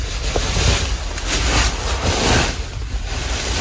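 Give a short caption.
Cloth rustling with a few soft thumps as a hand presses and moves a pillow on the bed sheets.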